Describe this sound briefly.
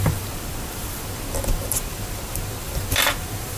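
A few light clicks and taps of small model parts being handled.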